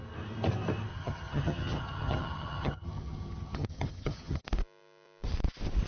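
Glitchy static and noise in the style of a worn VHS tape: dense crackle with clicks and buzzing hum for the first few seconds, then choppy bursts of noise that cut in and out abruptly, with a brief near-silent gap near the end.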